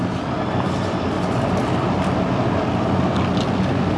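Pepsi sipped steadily through a straw for about four seconds, ending with a sharp click near the end.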